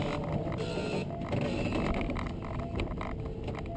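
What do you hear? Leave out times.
Honda S2000 with a blown engine, heard from inside the cabin.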